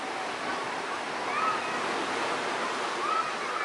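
A steady rushing noise, like running water, with a few faint voices over it.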